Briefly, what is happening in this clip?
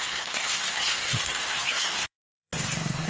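Steady rain falling. After a short dropout in the sound, a small motorcycle engine runs steadily as it passes.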